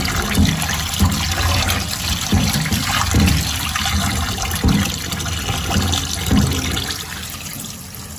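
Tap water pouring into a metal bowl while gloved hands swish and squeeze an indigo-dyed T-shirt in it to rinse out the dye, with several splashy sloshes as the cloth is worked. It grows quieter toward the end.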